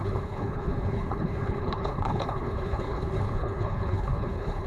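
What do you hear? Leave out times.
Steady rumble and rattle of a road bike rolling along asphalt, picked up by a handlebar-mounted action camera.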